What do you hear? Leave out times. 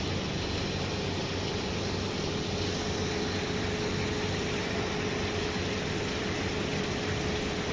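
Steady hum and hiss of a self-cleaning multi-disc screw press running on its gear motors, with a steady low tone throughout.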